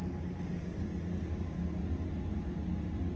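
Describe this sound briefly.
Steady low hum of room background noise, with a constant drone and no distinct events.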